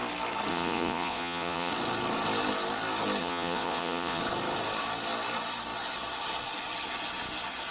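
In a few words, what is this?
electric ratchet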